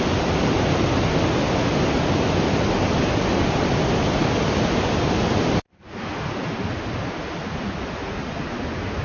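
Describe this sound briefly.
Steady rush of river water pouring through a rock canyon.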